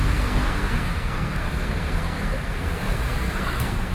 Sitting in the park, In children's play area, Environmental sounds, Motorcycle sound, Traffic Sound, Binaural recordings, Zoom H4n+ Soundman OKM II